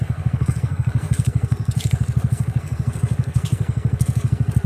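Motorcycle engine running slowly, a steady low putter of about ten beats a second, with light clicks and rattles over it.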